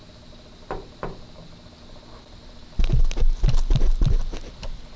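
Handling noise from the camera bumping against the window glass and frame: a quick run of irregular knocks and heavy thumps from about three seconds in, lasting under two seconds. Two short falling squeaks come about a second in.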